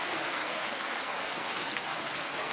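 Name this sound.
rain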